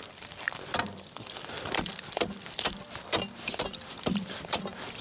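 Steel ice spud bar repeatedly stabbed into lake ice, about two sharp clinking, chipping strikes a second, chopping down to test whether the ice is thick enough to be safe.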